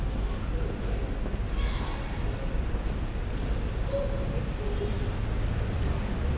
Soundscapes > Urban
Entrance to shopping centre
Standing at the entrance to the Marlands Shopping Centre in Southampton. Nice bit of reverb from the hallway on the standard set of street sounds.
UK, Southampton, commercial, mall, centre, Marlands, shopping